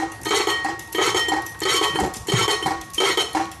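Harbor Breeze Cheshire ceiling fan running while set on the floor, its turning parts scraping against the side with a clinking scrape that repeats roughly every two-thirds of a second.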